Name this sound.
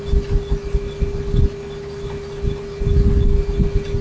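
hum and thumps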